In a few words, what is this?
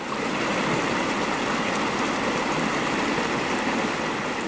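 creek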